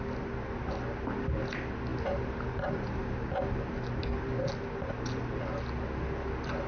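A person chewing food close to the microphone: wet, squishy mouth smacks at irregular intervals over a faint steady hum.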